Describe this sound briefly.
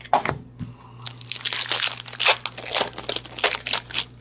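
A hockey trading-card pack being torn open, its wrapper crinkling. A few light handling clicks come first.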